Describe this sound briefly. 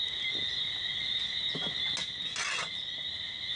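A steady high-pitched chorus of night insects, with scattered clinks of a metal spoon against a steel pot and china plates as stew is dished out.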